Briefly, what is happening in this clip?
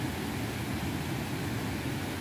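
Waterfall pouring over rock ledges into a pool: a steady, loud rush of falling water.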